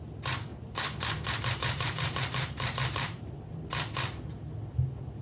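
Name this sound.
camera shutter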